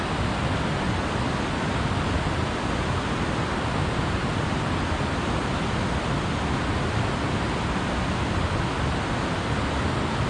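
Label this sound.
stream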